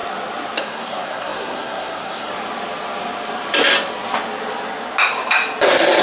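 Steady kitchen background hum, broken about two-thirds of the way in by a loud metal clatter of cooking utensils and dishes, then a few lighter clinks; near the end a louder steady rushing noise takes over.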